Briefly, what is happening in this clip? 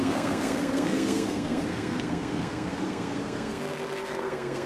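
Stadium Super Trucks' V8 race engines running at racing speed, the pitch rising and falling over and over as the drivers accelerate, shift and lift for corners, with several trucks heard at once.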